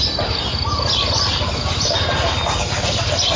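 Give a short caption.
Small birds chirping, with many short high calls scattered throughout.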